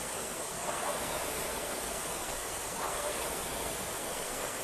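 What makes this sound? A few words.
rowing machine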